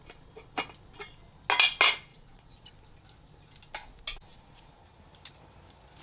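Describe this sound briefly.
Scattered knocks and clinks of pots and dishes.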